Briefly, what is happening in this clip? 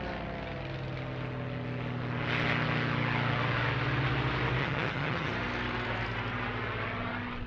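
Piston engines of several WWII propeller fighters passing together.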